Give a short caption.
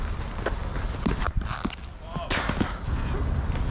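Scuffs and light knocks of a batter shifting in the crease in a cricket net.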